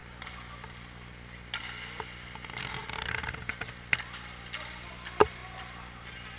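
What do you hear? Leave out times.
Inline hockey play close to the goal: sticks clacking, the puck being hit and skate wheels rolling on the plastic rink floor, in scattered clusters of clicks and knocks.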